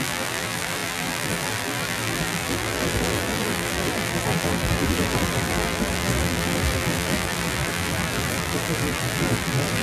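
Heavy rain pouring steadily onto a roof, with a low rolling rumble of thunder swelling in about two and a half seconds in and continuing through most of the stretch.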